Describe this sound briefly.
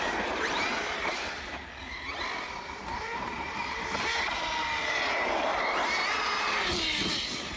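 ARRMA Notorious 6S RC truck's brushless electric motor whining. Its pitch rises and falls again and again in surges as the throttle is worked.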